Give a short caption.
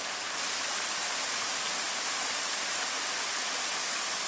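Small staircase waterfall on a forest creek, falling in steps into a shallow rocky pool: a steady, unbroken rush of water, more hiss than rumble.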